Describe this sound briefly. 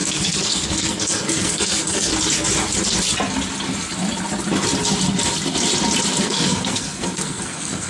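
Kitchen tap running into a stainless steel sink while a plastic scrubbing brush scrubs boiled snapper jaw bones under the stream.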